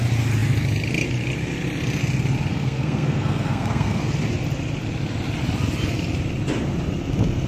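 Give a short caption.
Street traffic, with small motorcycles passing close by over a steady low engine drone.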